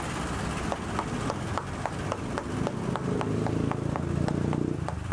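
A row of quick, even knocks, about four a second, over a low mechanical drone that grows louder from about two and a half seconds in.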